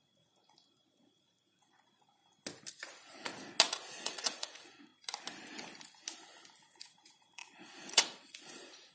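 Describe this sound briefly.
Intermittent small clicks, taps and scraping handling noise from hand-soldering a perfboard with a soldering iron, with a few sharper clicks standing out.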